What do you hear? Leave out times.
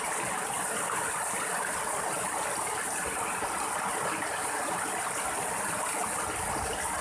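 Rocky stream flowing steadily, with water splashing down small cascades between boulders in an even rush.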